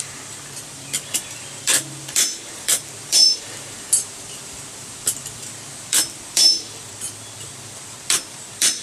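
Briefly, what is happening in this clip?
Hammer striking a cold chisel set in the forge weld of a wrought iron hook on an anvil, splitting the weld.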